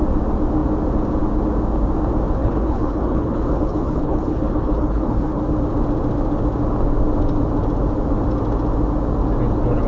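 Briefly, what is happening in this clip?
Interior road and engine noise of a car driving at steady speed, a constant low hum and rumble with a steady tone running through it.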